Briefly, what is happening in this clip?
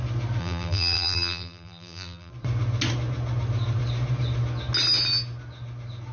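Motorcycle front fork inner tube being worked up and down in its outer leg.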